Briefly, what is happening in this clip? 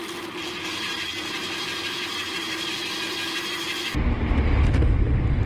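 Wind rumbling on a bike-mounted action camera's microphone while riding at road speed, mixed with passing road traffic.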